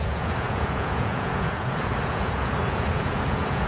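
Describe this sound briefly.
New York City subway train running on elevated track: a steady rumble of wheels and motors.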